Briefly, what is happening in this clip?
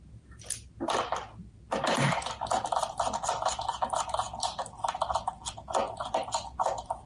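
Small screwdriver and stiff hookup wires being worked at a door controller's screw terminal block while the 12 V power leads go in: quiet, dense fine clicking and scratching in two stretches.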